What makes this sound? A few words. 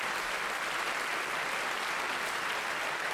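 applause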